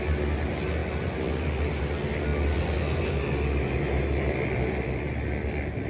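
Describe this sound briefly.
Race car engines running on the circuit: a continuous mass of engine noise that swells and eases as cars travel around the track.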